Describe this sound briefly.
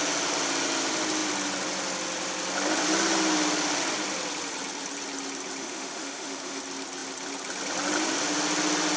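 Toyota AE101 five-valve-per-cylinder 4A-G four-cylinder on 50 mm Weber carburettors, idling.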